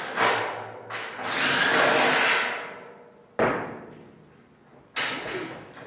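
Hand work on a welded steel-tube fuselage frame: a series of sharp knocks, each fading over a moment, with a longer rough noise lasting about a second after the first few knocks.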